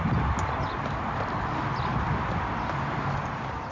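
Footsteps of several people walking on a concrete sidewalk, with a steady rushing noise behind them.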